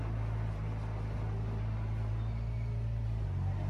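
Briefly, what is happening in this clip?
Komatsu D20P bulldozer's diesel engine running steadily while working.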